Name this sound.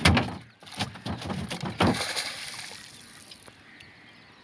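canoe paddling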